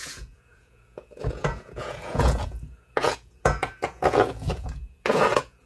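A knife scraping chopped hard-boiled egg and cucumber off a plastic cutting board into a stainless steel mixing bowl, as a series of short scrapes and taps.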